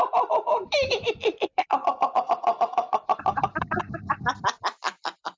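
A woman laughing in rapid staccato "ha-ha-ha" pulses, about eight to ten a second, all on one long exhale as a laughter-yoga breathing exercise; the pulses thin out and stop near the end as her breath runs out.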